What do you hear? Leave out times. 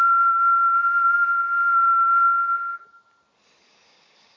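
A woman's long, slow exhale through pursed lips, making a steady whistling tone over breath noise.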